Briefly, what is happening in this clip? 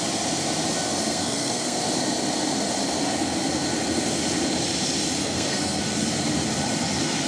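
Boeing 737-200's Pratt & Whitney JT8D turbofan engines running at taxi power.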